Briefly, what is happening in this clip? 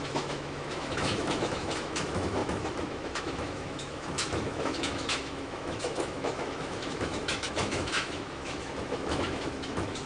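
Ohmi Railway 800 series electric train heard from inside motor car MoHa 1809 while running: a steady hum under the running noise, with irregular clicks and clatter of the wheels over rail joints.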